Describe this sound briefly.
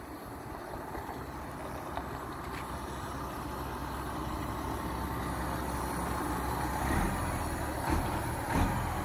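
Freightliner Columbia tractor unit with a Detroit Diesel 12.7-litre straight-six driving up and past.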